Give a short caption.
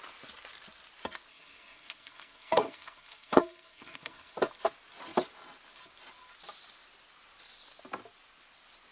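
Irregular knocks and clatter of wood being handled, with rustling in between; a couple of dozen sharp strikes spaced unevenly.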